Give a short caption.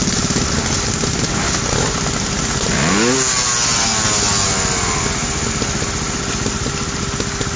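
Trials motorcycle engines idling steadily.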